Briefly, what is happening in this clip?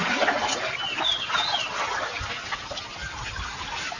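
Shallow stream water splashing and sloshing as a woven basket is swept and scooped through it by hand.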